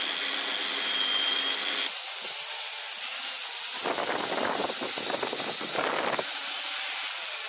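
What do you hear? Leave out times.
Angle grinder running and cutting into a solid aluminium casting: a high whine over a harsh hiss.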